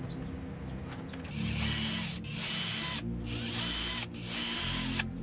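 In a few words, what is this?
cordless drill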